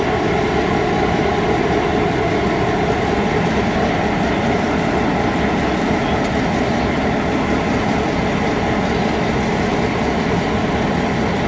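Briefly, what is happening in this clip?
Diesel-electric locomotives idling while standing still, led by a T-class locomotive: a steady, even engine rumble that holds without change.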